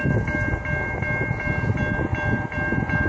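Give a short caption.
Pacific National diesel freight train approaching.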